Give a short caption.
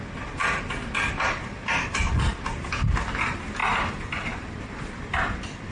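Irregular small clicks and taps of screws and a screwdriver being handled and worked into a shelf.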